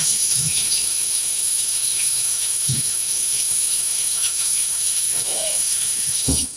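Kitchen tap running in a steady stream into a stainless steel sink, splashing over hands and a sponge being rinsed under it. The tap is shut off near the end and the flow stops.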